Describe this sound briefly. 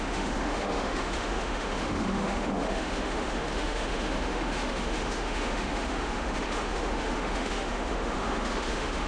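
Steady hiss of background noise with a low electrical hum, the room tone picked up by a voice-over microphone.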